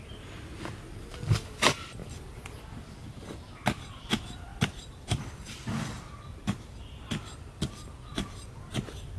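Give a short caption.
Repeated sharp knocks of a hand tool striking wood: a few irregular, louder blows in the first part.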